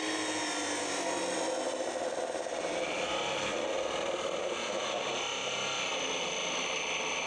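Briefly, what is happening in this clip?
Abrasive cut-off saw (chop saw) grinding through a steel bar: a steady, harsh hiss of the abrasive disc cutting metal over the motor's whine.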